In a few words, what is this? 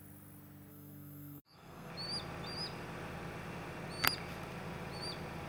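kite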